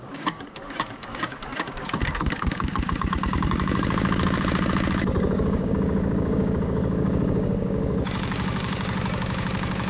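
A small boat's engine starting up about one and a half seconds in and then running steadily with a fast, even knocking beat.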